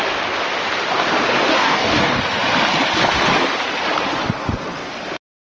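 Small sea waves washing up on a sandy shore, with wind rumbling on the microphone. The sound cuts off abruptly near the end.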